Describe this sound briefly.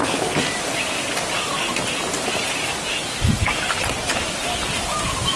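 Birds calling with short whistled notes that rise and fall, over a steady outdoor hiss. In between, a tool clicks and scrapes in a plastic bucket of cement.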